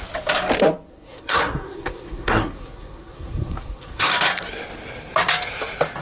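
A ladder being shifted and set against a caravan: a series of irregular knocks and clatters, the loudest about two, three and nearly four and a half seconds in. One knock leaves a short ring.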